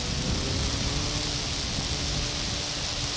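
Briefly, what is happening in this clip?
Half-track snow buggy's engine running faint and distant under a steady rushing hiss.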